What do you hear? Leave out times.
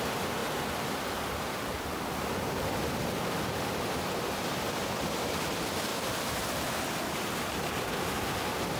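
Ocean surf.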